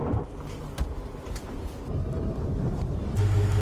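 Knocks and rattles around a wheelchair minivan's fold-out ramp. About three seconds in, the Toyota Sienna minivan's engine starts a steady low hum as the van moves off.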